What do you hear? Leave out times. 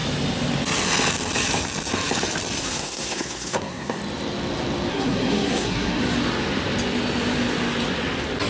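Workshop noise with a steady low hum.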